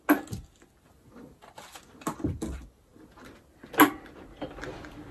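A few soft knocks and faint rustles of a paperback book being fetched and handled, the sharpest knock about four seconds in.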